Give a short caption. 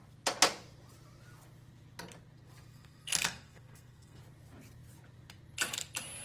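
Three sharp metal clanks as a three-jaw puller is set up on a steel CVT pulley.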